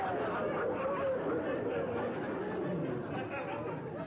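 Studio audience laughing, many voices overlapping, easing off slightly toward the end.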